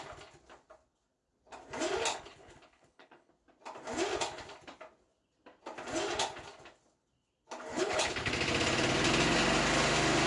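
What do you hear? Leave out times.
1976 Rover Prince 19 lawn mower being pull-started cold after long storage: five pulls of the recoil starter, each a short rising whir.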